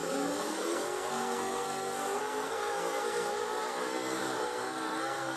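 Naturally aspirated two-wheel-drive Ford pulling truck running at full throttle while dragging a sled, its engine held at high revs with a nearly steady pitch that wavers slightly.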